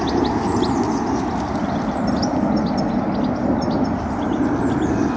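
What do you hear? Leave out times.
Outdoor garden ambience: a steady background rumble, with many small birds chirping in quick short notes throughout.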